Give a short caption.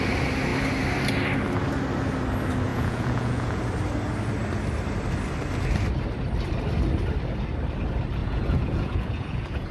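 Bus engine running steadily while driving, heard from inside the cabin at the front, with road rumble.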